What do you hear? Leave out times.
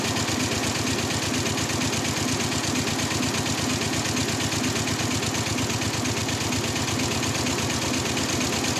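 Richpeace multi-head roll-to-roll quilting embroidery machine running, its row of needle heads stitching together in a steady, fast, even rhythm.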